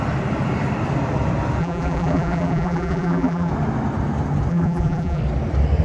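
Diesel engine of a Kobelco SK200 hydraulic excavator running steadily at close range, with a deeper, louder rumble coming in about five and a half seconds in.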